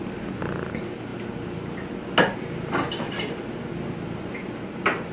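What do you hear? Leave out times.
Kitten purring steadily while it is petted and rubs against a hand.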